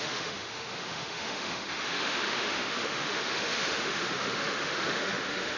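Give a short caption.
Ocean surf breaking and washing up the beach, swelling and easing in waves, with wind on the microphone.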